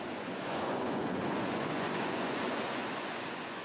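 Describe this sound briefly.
Surf on a sandy beach.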